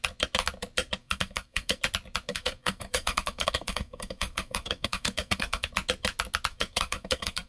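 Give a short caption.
Steady fast typing on a Redragon K530 mechanical keyboard fitted with Gazzew U4Tx tactile switches, SA-profile ABS keycaps, switch pads, a Tempest mod and felt: a dense stream of keystrokes with a few brief pauses.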